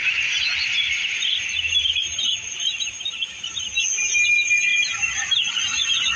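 Flock of young broiler chicks peeping all at once, a dense chorus of many overlapping high chirps. It cuts off suddenly just before the end.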